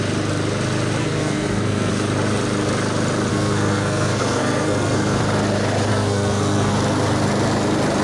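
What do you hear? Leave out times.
Honda HRX217 walk-behind lawn mower's engine running steadily at cutting speed while mowing grass, its blade and deck adding a rushing noise.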